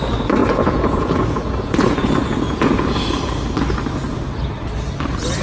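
Hard pelota ball being struck by hand and smacking off the front wall and floor of a frontón, a few sharp cracks with a short echo after each, the loudest about half a second in and others around one and a half and two and a half seconds in.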